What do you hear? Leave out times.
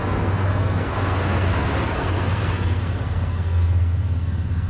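Atlantic Ocean surf.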